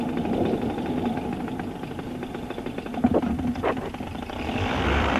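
Paramotor engine running at low throttle, a steady low hum with a fast even pulse, picking up somewhat near the end.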